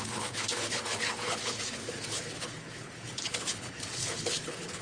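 A Clorox disinfecting wipe rubbed and scrubbed over the car's grille opening: faint, irregular scratchy rubbing with small ticks.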